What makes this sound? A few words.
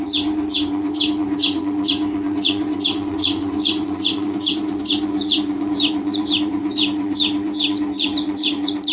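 chick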